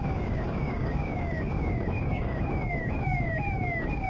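Siren wailing in a fast repeating pattern: a falling sweep about every 0.6 seconds, over a steady low rumble.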